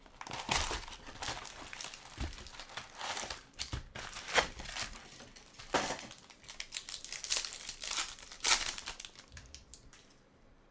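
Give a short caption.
Foil wrappers of Topps Chrome baseball card packs crinkling and tearing as the packs are handled and ripped open, in irregular rustling bursts.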